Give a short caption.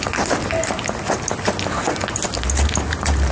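A chihuahua licking and chewing a soft dog cake from a plastic cup: a quick, uneven run of wet licks and small clicks, over a low hum that comes and goes.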